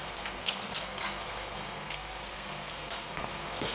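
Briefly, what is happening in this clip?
Labrador puppies tussling on a concrete floor.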